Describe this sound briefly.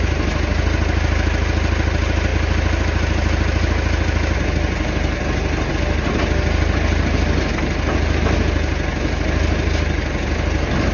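Diesel engine of a JCB lifting machine idling steadily.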